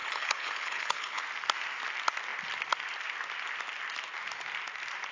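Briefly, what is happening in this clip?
A large audience applauding.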